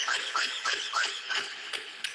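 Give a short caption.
High-pitched laughter.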